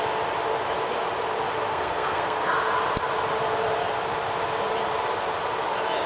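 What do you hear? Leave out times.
Steady droning hum of a large indoor football hall. Over it come scattered, echoing shouts of players on the pitch.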